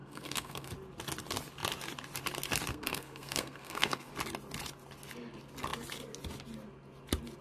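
Foil football-card pack wrappers crinkling as they are picked up and handled, an irregular run of quick crackles that thins out near the end.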